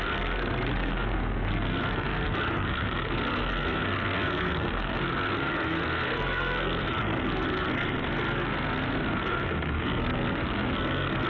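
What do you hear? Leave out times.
Bump-to-pass race car's engine running at racing speed, heard from inside the car; loud and steady for the whole stretch.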